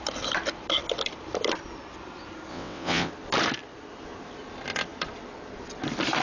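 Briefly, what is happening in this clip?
Irregular clicks, knocks and scrapes, some sharp and loud, from a gloved hand handling the metal parts of an antique Singer 99K hand-crank sewing machine. There is no steady running rhythm.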